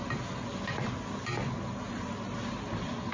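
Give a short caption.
Wooden spatula stirring and scraping bitter melon and scrambled egg around a nonstick frying pan over a steady sizzle of frying, with several sharp knocks of the spatula against the pan.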